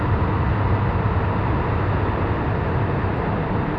Rüttenscheid, Essen, Deutschland - essen, rüttenscheider stern, subway station
In der U-Bahn station Rüttenscheider Stern. Der Klang einer ein- und ausfahrenden U-Bahn auf beiden Gleisseiten.
In the subway station Rüttenscheider Stern. The sound of subways driving in and out the station on both sides of the tracks.
Projekt - Stadtklang//: Hörorte - topographic field recordings and social ambiences